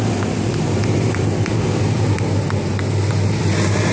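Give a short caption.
Several dirt-track Crate Sportsman race cars' engines running together in a steady loud drone as the field circles the clay oval.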